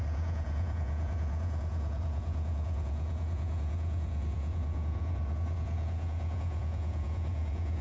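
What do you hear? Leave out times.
EMD diesel-electric locomotive idling at standstill, mainly the lead GT26CW-2's 16-cylinder EMD 16-645E3C engine, with a loud, steady deep rumble.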